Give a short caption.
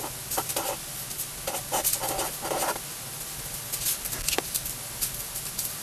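Felt-tip marker writing on grid notebook paper: short scratchy pen strokes in quick clusters, letter by letter, with brief pauses between words.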